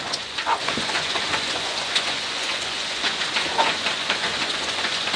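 Rain falling on a metal roof: a steady patter with scattered louder drops ticking through it.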